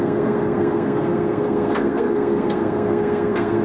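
Steady room tone: a constant low hum with a faint held tone, and a few faint light ticks about halfway through.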